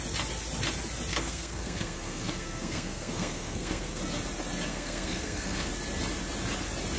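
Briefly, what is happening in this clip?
Juice-pack filling and packaging machinery running: a steady hiss with fast, regular clicking and a low hum.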